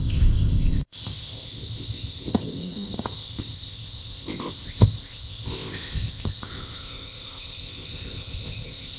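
Low handling and wind rumble that cuts off abruptly about half a second in, followed by quiet open-water ambience: a steady high hiss with a few faint, scattered knocks.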